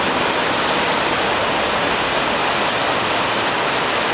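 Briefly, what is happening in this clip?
Steady rushing of flowing water, like a mountain river in a gorge.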